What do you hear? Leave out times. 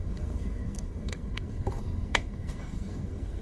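A small screwdriver tip scratching and prying at the seam of a plastic cordless phone handset's case, with faint scrapes and a few small clicks of the plastic.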